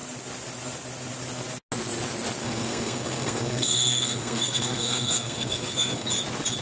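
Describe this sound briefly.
Water churning in a cleaning tank fed by a degassed fine-bubble liquid circulation device, a steady low hum with hissing water.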